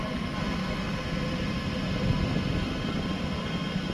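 Steady machine noise from a Delta WASP 3MT large delta 3D printer running, with faint steady tones above the rumble, heard from inside a tall printed plastic vase.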